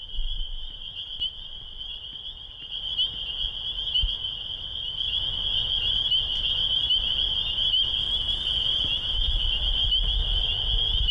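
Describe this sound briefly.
Chorus of spring peepers (Pseudacris crucifer).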